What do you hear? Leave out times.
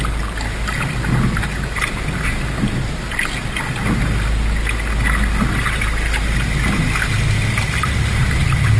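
Kayak paddle strokes in calm creek water.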